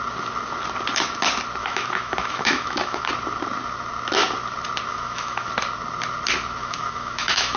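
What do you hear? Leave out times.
Plastic gum pouch crinkling and clicking in the hands as it is worked and torn open.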